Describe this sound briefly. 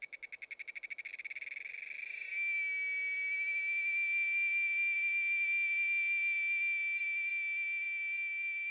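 Periodical cicada (Magicicada) call.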